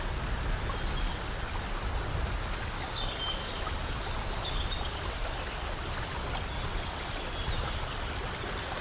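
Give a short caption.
Flowing stream water, a steady rush with a deep low rumble, with short high chirps scattered through it.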